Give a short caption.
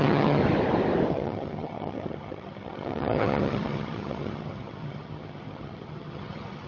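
Ocean swell washing up against a rock ledge.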